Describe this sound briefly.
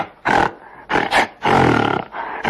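Gorilla roaring and growling in a run of loud, rough calls.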